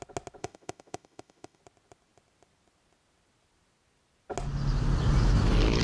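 A run of short, pitched clicks, about four a second, growing fainter and dying away about one and a half seconds in. After a pause, one sharp click about four seconds in, followed by a rising background of low hum and hiss.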